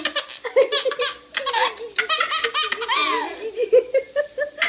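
A baby laughing in a run of short, repeated giggles with brief pauses between them.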